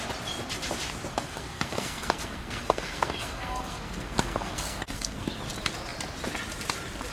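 Tennis ball struck by racquets and bouncing during a doubles rally: irregular sharp pops, with players' footsteps on the court.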